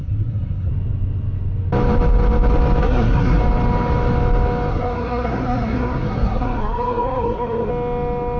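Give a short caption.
Grain combine harvester running while cutting wheat: a steady low drone heard from inside the cab.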